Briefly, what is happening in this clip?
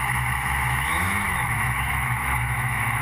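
MikroKopter Quadro XL quadcopter's motors and propellers running with a steady whine heard from the onboard GoPro.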